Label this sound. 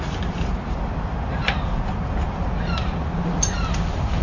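animal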